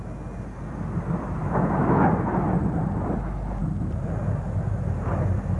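Jet noise from an SR-71 Blackbird's two Pratt & Whitney J58 engines as it comes in low over the runway to land. It is a steady rush that grows louder about two seconds in.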